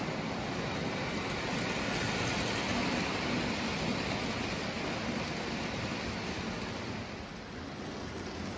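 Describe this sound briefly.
O gauge electric toy trains running on three-rail tubular metal track: a steam locomotive pulling passenger cars rolls past close by with a steady rumble and whir.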